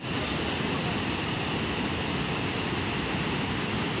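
Heavy rain falling: a steady, even rushing hiss that starts abruptly and holds at one level.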